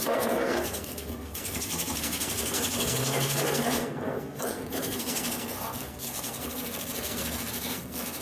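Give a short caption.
Sandpaper rubbed by hand back and forth over the bare metal of an antique axe head, a continuous scratchy rasping with a couple of brief pauses.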